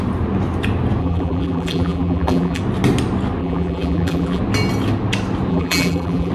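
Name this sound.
spoon and bowl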